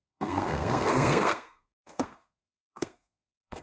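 A burst of rushing noise about a second long, then a few sharp clicks, with a quick cluster near the end, as a pair of metal snips is snapped open and shut.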